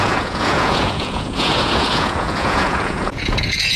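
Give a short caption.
Camping gear being handled.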